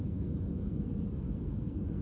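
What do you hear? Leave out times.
Steady low rumble inside a jet airliner's cabin on final approach, from the engines and the rush of air, with a faint steady hum above it.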